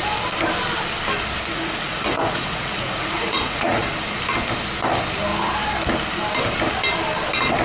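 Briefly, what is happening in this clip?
Chopped onion, green chilli, garlic and ginger sizzling in hot oil in a metal pan as they are sautéed soft.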